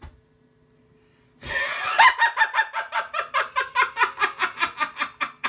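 A person laughing in a rapid, even string of short laughs, starting about one and a half seconds in.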